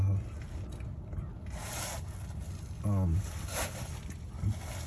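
A man's voice making two short hesitant sounds, about three seconds apart, with faint scraping and rubbing noises between them.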